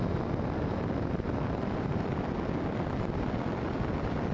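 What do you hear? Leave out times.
Wind rushing over the onboard camera's microphone on a Bixler 2 electric RC plane in flight, with the drone of its brushless pusher motor and propeller underneath.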